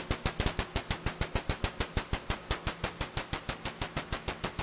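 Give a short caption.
Ussuri tube-nosed bat calls.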